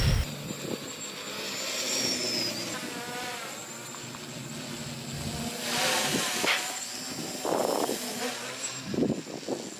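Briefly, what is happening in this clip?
Quadcopter's four brushless motors and propellers whirring in flight, their pitch gliding up and down as it manoeuvres.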